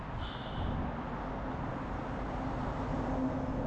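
Steady low rumble of a vehicle on the move, with a faint steady hum running through it.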